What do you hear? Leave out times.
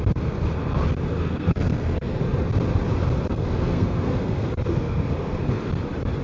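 Steady riding noise from a BMW K1200 motorcycle on the move: a constant wind rush over the microphone with engine and road hum underneath, holding even throughout.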